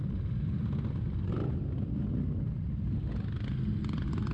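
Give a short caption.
ATV engine running steadily on a rough trail, with scattered knocks and rattles from the machine over the ground.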